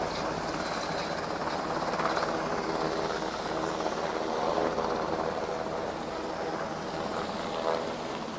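Helicopter flying overhead, its rotor and engine making a steady drone.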